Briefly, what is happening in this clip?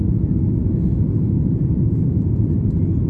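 Steady low cabin roar inside a Boeing 737 MAX 9 in flight: the hum of its CFM LEAP-1B engines blended with airflow noise over the fuselage.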